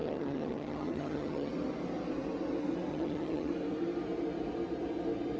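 A steady whirring hum that holds unchanged throughout.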